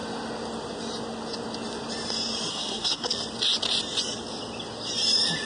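A steady low hum with a few short scratchy rustles and taps, clustered about two and a half to three and a half seconds in and again near the end.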